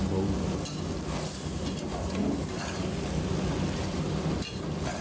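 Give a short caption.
Chicken pieces sizzling in oil in a steel pot while a slotted spatula stirs and scrapes through them, with a few sharp clicks of the spatula on the pot. The cooking liquid is drying off and the chicken is starting to fry in the oil.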